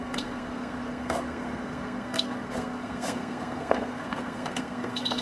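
Sharp little clicks of oscilloscope front-panel buttons and knobs being pressed and turned, about one a second, with a quick cluster near the end, over a steady electrical hum.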